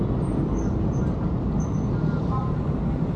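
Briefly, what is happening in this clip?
Street traffic noise, a steady roar of vehicles.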